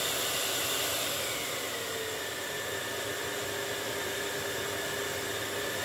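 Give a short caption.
Samsung VW9000 (VW17H9090HC) bagless canister vacuum cleaner running loudly.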